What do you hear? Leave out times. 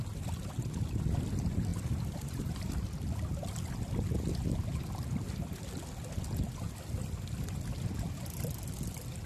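A small sailboat under way: water washing and wind buffeting the microphone.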